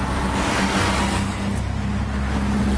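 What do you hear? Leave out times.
Classic sports cars driving past one after another, with their engines revving and running. Each one swells up loudly as it passes close, several times over, with its engine pitch rising and falling as it accelerates by.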